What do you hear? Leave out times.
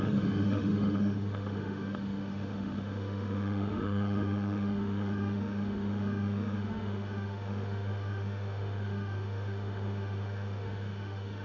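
C-130 Hercules turboprop engines and propellers running on the landing roll: a steady low propeller drone with a buzzing overtone.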